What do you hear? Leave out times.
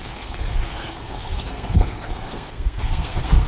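Insects trilling in a steady, fast-pulsing high chorus.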